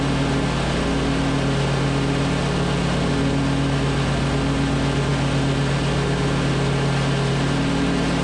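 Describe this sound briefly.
Stand-on zero-turn lawn mower engine running steadily while cutting grass, heard close up from the operator's platform, with a low hum that holds even.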